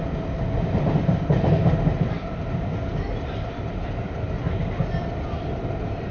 London, Hammersmith&City Line
London, subway ride on the Hammersmith&City line from Aldgate East to Kings Cross
2 October 2010, 10:40